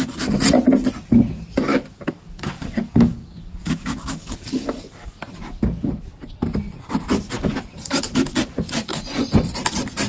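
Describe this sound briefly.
A large knife shaving the green husk off a young coconut in a run of irregular rasping, scraping cuts, with a few heavier thumps against the wooden table.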